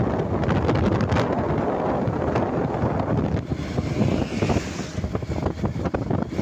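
Wind buffeting the microphone of a moving vehicle, over the rush of road noise. The gusts ease a little about three and a half seconds in.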